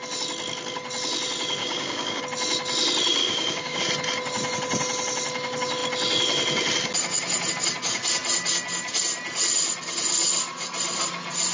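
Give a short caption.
Hand tool scraping and rubbing on wood in quick, repeated strokes.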